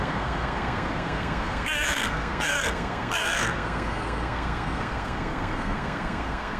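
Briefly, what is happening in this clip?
A crow cawing.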